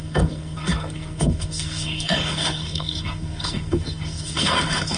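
Spatula stirring stiff bread dough in a glass bowl: soft scraping and rubbing, with a few sharp knocks of the spatula against the bowl in the first couple of seconds. A faint steady hum lies underneath.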